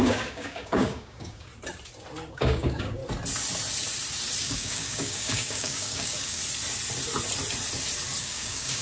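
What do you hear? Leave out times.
A few sharp knocks and clunks.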